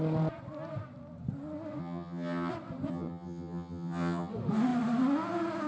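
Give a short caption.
Rally car engines revving hard at speed, the pitch rising and falling repeatedly with gear changes and lifts off the throttle.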